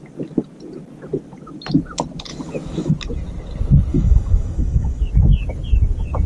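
Small waves slapping irregularly against the hull of a bass boat, with gusty wind rumbling on the microphone and building from about halfway through.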